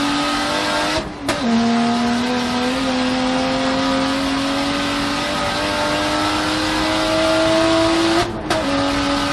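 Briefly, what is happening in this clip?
Single-turbo BMW race car engine pulling hard on track.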